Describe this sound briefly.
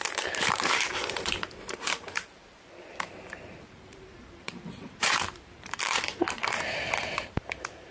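A Pokémon card booster pack's foil wrapper being torn open and crinkled by hand.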